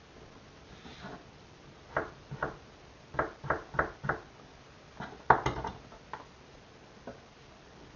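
Kitchen knife knocking on a wooden cutting board while chopping onion: a couple of strokes, then a quick run of four, followed by a louder clatter about five seconds in and a few single knocks.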